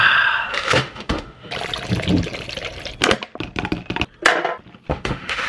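Liquid sounds from a can of carbonated energy drink being handled and drunk from, with a short hiss near the start and a few sharp clicks and knocks of the can.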